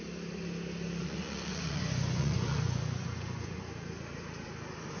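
A motor vehicle passing by: a low engine hum that grows louder to a peak about halfway, drops in pitch as it goes past, then fades.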